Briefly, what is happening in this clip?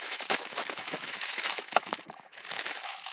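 Toy packaging being opened and handled.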